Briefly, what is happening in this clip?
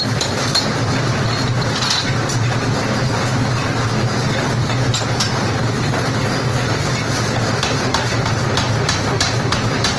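Power hammer striking a red-hot steel bar held in tongs on its anvil die.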